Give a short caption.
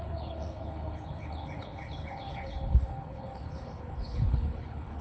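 Outdoor tornado warning siren holding a steady tone.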